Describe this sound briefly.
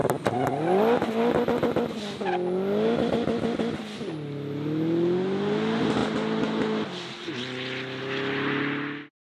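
Heavily turbocharged Volvo 745 (big Holset HX40 turbo) doing a burnout pull, wheels spinning: the engine revs climb and fall back several times.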